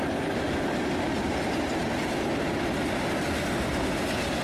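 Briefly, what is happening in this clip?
Freight cars of a long CSX train, tank cars and hoppers, rolling past across a concrete overpass. The wheels on the rails make a steady, loud running noise that does not let up.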